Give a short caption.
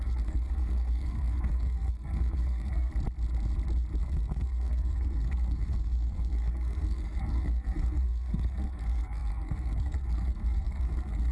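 Mountain bike riding fast down a dirt singletrack, heard through a camera mounted on the bike: a constant loud, deep rumble of tyres on the trail, the bike's rattle and wind on the microphone.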